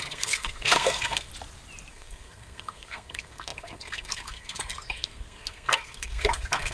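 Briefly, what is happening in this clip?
Water trickling and splashing.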